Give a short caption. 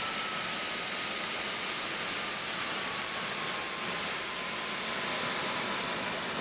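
Home-built turbojet engine with a centrifugal compressor and axial-flow turbine, burning kerosene, running loud: a steady rushing roar with a turbine whine.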